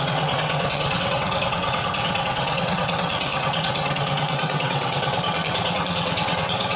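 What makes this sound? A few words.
motorcycle engine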